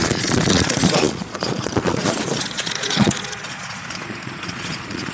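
Bicycle riding noise picked up by a handlebar-mounted phone: wind and rattling over the ground, with a sharp knock about three seconds in as the bike bumps from the grass onto the sidewalk.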